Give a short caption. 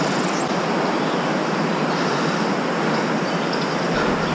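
Steady rushing of a waterfall on a creek, heard from some way off.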